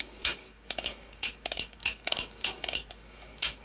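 Heritage Barkeep single-action revolver being worked by hand: about a dozen sharp metallic clicks of the hammer cocking and the cylinder turning, irregularly spaced, the loudest near the start and near the end.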